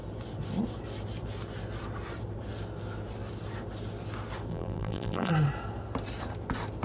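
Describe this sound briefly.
Paper rustling and rubbing against a journal page as sticky notes and paper cut-outs are lifted, peeled and slid into new places.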